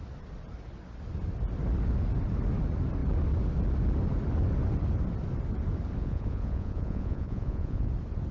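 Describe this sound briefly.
Wind buffeting an outdoor camera microphone.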